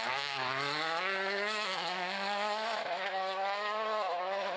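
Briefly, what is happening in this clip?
Toyota Yaris WRC rally car's turbocharged four-cylinder engine accelerating hard away from a tight bend.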